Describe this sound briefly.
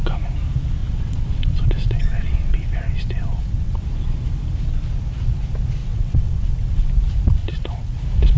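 A steady low rumble that swells and throbs, with faint hushed whispering over it.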